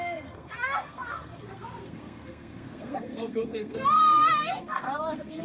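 Several high-pitched young voices calling and shouting over one another, with one long drawn-out call about three and a half seconds in, the loudest.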